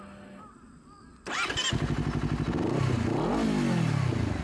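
Honda CBR250RR motorcycle started up: a faint steady hum from the just-switched-on ignition stops about half a second in, then the starter cranks and the engine catches about one and a half seconds in. It gets one blip of the throttle, rising and falling in pitch, and settles to a steady idle.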